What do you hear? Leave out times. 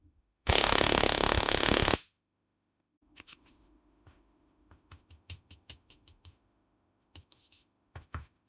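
Homemade electric mouse trap set off by motion in front of its motion sensor.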